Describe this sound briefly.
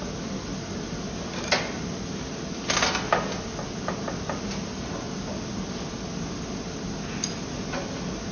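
A keyway broach being pushed by hand through the bore of an aluminium pulley on a Dake No. 1 arbor press: the broach teeth cut in with scattered sharp metallic clicks and crunches.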